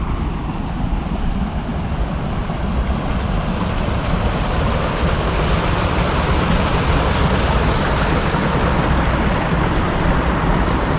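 Small rock waterfall splashing and rushing over boulders into a stream, growing louder as it comes close and dropping away suddenly near the end.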